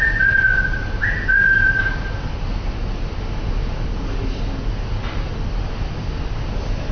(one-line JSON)
{"title": "E. Bronson Ingram Studio Arts Center, Nashville, TN, USA - inside an office with HVAC", "date": "2020-03-16 14:27:00", "description": "recording from inside an office with the custodial staff whistling", "latitude": "36.14", "longitude": "-86.81", "altitude": "169", "timezone": "America/Chicago"}